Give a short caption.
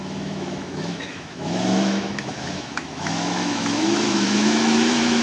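Lifted Jeep Grand Cherokee's engine revving hard as it drives the dirt course.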